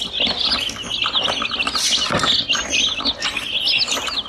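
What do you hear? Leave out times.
A flock of baby chicks peeping continuously, many high chirps overlapping into a dense chorus, with a few short knocks.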